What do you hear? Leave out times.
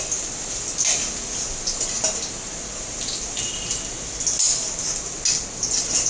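Boiled potatoes frying in hot oil: a steady sizzle with a handful of sharp pops and clicks scattered through it. The potatoes are browned and about ready to come out.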